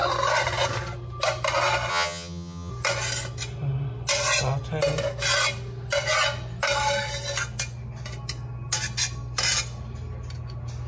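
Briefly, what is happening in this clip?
A metal slotted spatula scraping and knocking against a frying pan, emptying sautéed vegetables into a foil pan.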